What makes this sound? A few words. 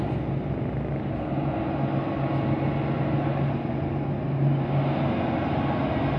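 truck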